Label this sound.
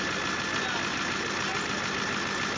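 diesel engine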